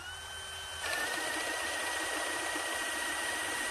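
DeWalt FlexVolt Advantage 20V drill running in speed one on a 6.0Ah FlexVolt battery. The motor spins up with a rising whine, and about a second in the large bit bites into the wooden beam. From there it bores steadily under load with a steady whine, tearing through the wood.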